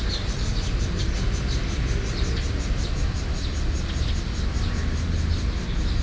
林口社區運動公園, Linkou Dist. - in the Park
in the Park, Birds sound
Sony PCM D50+ Soundman OKM II